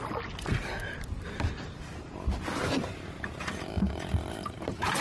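Scattered knocks and bumps on a bass boat's hull and deck, and water moving in the live well as a hand reaches in for a caught bass, with a louder noisy splash-like burst about five seconds in.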